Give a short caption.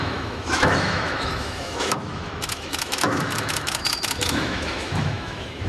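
Squash rally.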